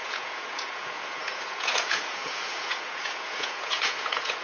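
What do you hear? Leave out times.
Popping candy crackling in a mouth.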